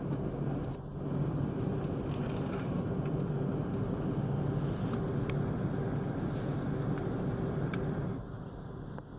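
Airbus A330-300 cabin noise heard from a window seat: the jet engines' steady hum at taxi power under a constant rush of air, with low steady tones. It drops briefly about a second in and again near the end.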